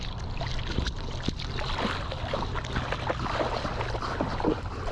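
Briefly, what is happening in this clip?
Water splashing and sloshing right at a golden retriever puppy's body-mounted action camera as the puppy swims and paddles, with many small sharp splashes.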